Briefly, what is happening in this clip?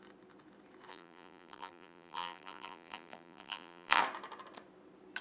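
Light clicks and scrapes as a bamboo skewer is cut with a small metal blade on a wooden board.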